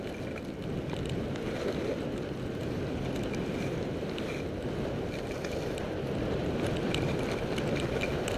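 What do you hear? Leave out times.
Steady rush of wind over a helmet-mounted camera during a downhill ski run, mixed with the skis sliding on snow.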